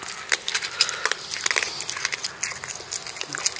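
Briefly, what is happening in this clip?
Shiba Inu chewing a mouthful of dry kibble: irregular sharp crunches, one after another.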